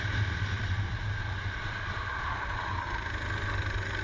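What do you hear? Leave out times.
Four-stroke racing kart engine running steadily under racing throttle, heard from on board the kart.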